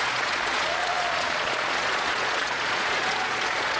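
A large crowd of children applauding, many hands clapping steadily together.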